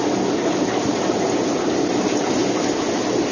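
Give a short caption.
Aquarium pump and moving water running: a steady rushing noise.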